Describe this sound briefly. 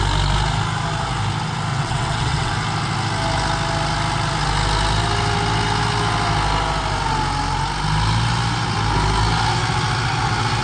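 Kubota farm tractor's diesel engine running steadily as its front dozer blade pushes and levels loose soil.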